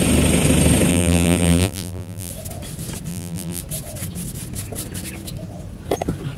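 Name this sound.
paintbrush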